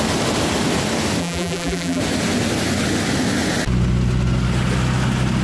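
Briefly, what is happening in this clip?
Fast-flowing muddy floodwater rushing and churning in a steady, loud wash of noise.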